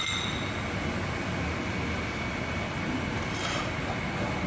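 A sharp metallic clink of kitchenware right at the start, ringing briefly with a couple of quick follow-up clicks, then only a steady, even kitchen background noise.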